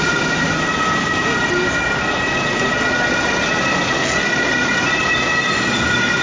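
A pair of coupled diesel locomotives running slowly, with a low engine rumble under a steady high-pitched whine of several held tones.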